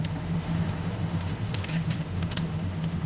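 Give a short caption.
Plastic joints and parts of a TFC Toys Heavy Labor transforming figure clicking and snapping as they are folded and fitted by hand: irregular sharp clicks.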